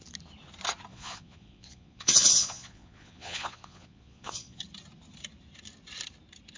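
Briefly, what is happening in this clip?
Folding metal Firebox camp stove being unpacked and assembled by hand: rustling and tearing as its pouch is opened.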